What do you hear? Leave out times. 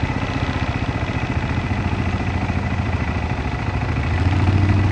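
ATV engine running while riding a rough trail.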